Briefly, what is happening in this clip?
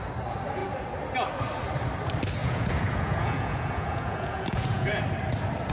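Volleyballs being hit and bouncing on a sports-court floor in a large, echoing gym.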